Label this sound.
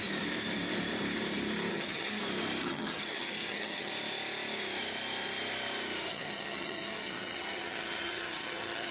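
power tool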